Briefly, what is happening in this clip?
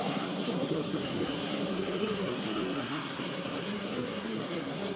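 Jet engines of a Boeing 787 airliner running on the runway, a steady rushing roar.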